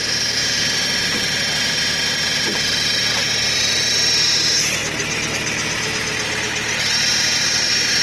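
Engine running steadily and driving the hydraulic pump of a wood splitter, a steady low hum with a high whine over it. The whine gives way to a rougher hiss for about two seconds around the middle, then returns.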